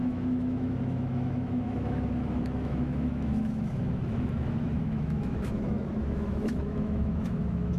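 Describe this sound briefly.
Steady cabin drone of a Scania K360IB coach on the move, its engine running under road noise.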